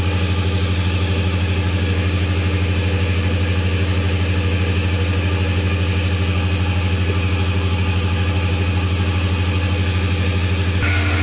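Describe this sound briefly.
Large natural gas engine generator set running steadily under load, supplying about 300 kW to the grid.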